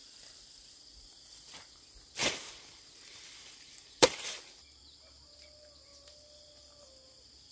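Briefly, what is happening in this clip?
Several sharp, irregularly spaced snaps as plant stems are broken or cut off while crops are picked by hand in a hillside field. Behind them runs a steady high-pitched chorus of crickets or cicadas.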